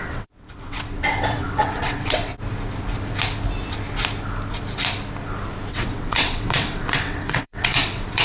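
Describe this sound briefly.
Kitchen knife chopping onion, tomato and green chillies on a wooden cutting board.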